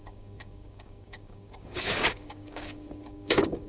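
Scooter turn-signal flasher relay clicking steadily as the indicators blink, a sign that the original flasher unit is working again. There is a short rustle about two seconds in and a sharper knock near the end.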